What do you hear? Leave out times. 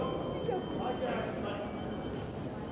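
Crowd chatter echoing in a large sports hall.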